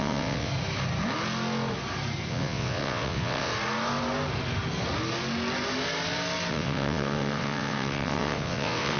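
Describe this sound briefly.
Monster truck engine revving hard over and over.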